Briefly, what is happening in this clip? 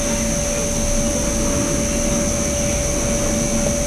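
Steady background hum with a constant mid-pitched tone and a thin high whine above it, over low rumbling noise.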